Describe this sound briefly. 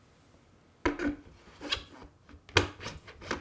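Trim router's motor body being slid up into its metal base by hand: an irregular run of knocks and metal-on-metal scrapes.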